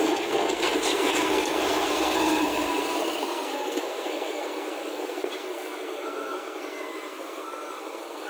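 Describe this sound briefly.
JCB backhoe loader's diesel engine running hard, its deep note swelling in three spells as the front loader bucket pushes into broken stone, with sharp knocks and scraping of rock against the steel bucket.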